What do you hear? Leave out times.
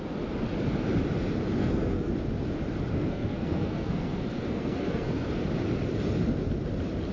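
Lake Superior waves breaking against a rocky shoreline.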